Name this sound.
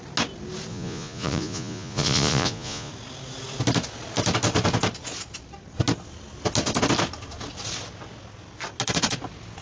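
clicking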